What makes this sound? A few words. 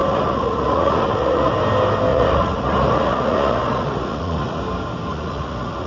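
background noise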